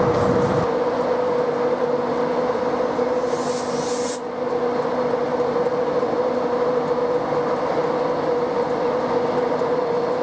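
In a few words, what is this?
train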